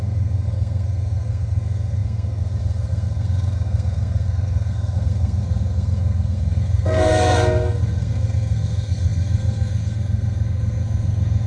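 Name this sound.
train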